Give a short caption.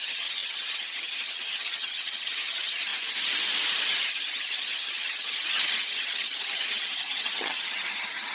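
Maka PA37 CNC profile machining centre running while working an aluminium extrusion: a steady hiss.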